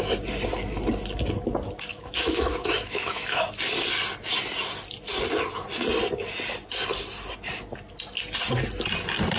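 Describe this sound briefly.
Close-up eating sounds of a man gnawing goat's head meat off the bone: wet lip smacks, sucking and chewing, with many sharp irregular clicks and a couple of longer sucking stretches.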